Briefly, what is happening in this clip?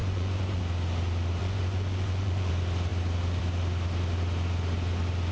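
Cessna 150's four-cylinder Continental O-200 engine and propeller running steadily in cruise flight, heard inside the cabin as a continuous low drone.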